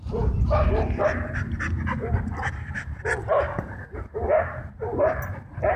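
Dogs panting hard at close range during rough play, with several short barks breaking in.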